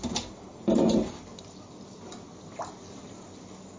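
Corn dogs frying in a shallow pan of hot oil, a faint steady sizzle, with a few light clicks and one louder knock about a second in as a metal fork works them out of the oil.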